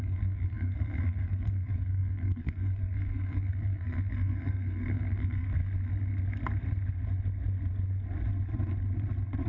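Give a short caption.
Cyclocross bike riding a dirt singletrail, heard through a camera mounted on the bike: a steady low rumble of tyres, frame vibration and wind on the microphone.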